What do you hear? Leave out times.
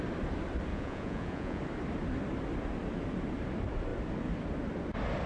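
Atlantic surf breaking and washing up a sandy beach, a steady rush of water, with wind buffeting the microphone.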